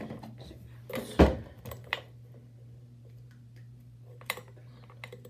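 Things being handled and set down on a desk: one louder thump about a second in, then a few scattered light clicks and taps, over a steady low hum.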